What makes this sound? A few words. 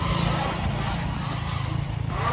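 vehicle engine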